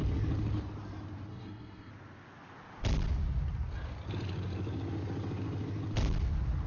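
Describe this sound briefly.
A steady rumbling noise that slowly grows louder.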